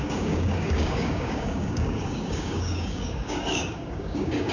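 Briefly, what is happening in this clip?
R160 subway train running through a tunnel, heard from the front cab: a steady rumble of wheels on rail with a low hum, and a couple of brief high squeaks from the wheels.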